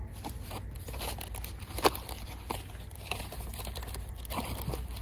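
Paper wrapping rustling, crinkling and tearing as an axe head is unwrapped by hand, with scattered crackles and one sharp crackle about two seconds in.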